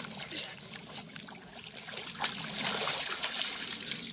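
Water splashing and sloshing with irregular small splashes as a dog and a boy swim through shallow river water to the bank.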